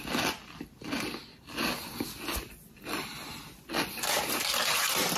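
Crunchy fried pork rinds being chewed, a soft crunch about every half second. From about three and a half seconds in there is a louder, denser run of crackling and crinkling.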